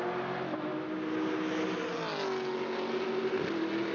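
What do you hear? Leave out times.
Chevrolet Camaro SS touring race car's V8 running hard on track.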